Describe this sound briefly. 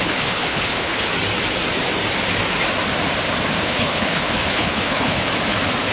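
Steady rushing noise spread evenly from low to high pitches.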